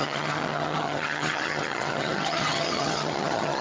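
Electric RC stadium trucks racing on a dirt track: the high whine of their electric motors, rising about two and a half seconds in, over a steady wash of noise.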